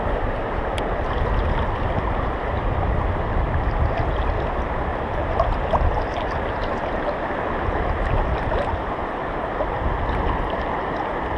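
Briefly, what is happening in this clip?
Fast current of a rain-swollen river rushing steadily.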